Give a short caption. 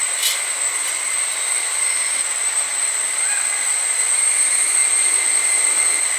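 Hot oil sizzling steadily in an iron kadai as breadcrumbed chicken cutlets deep-fry.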